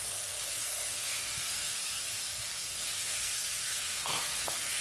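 Marinated chicken tikka pieces frying in hot oil in a nonstick pan, a steady sizzling hiss, while a silicone spatula stirs and spreads them.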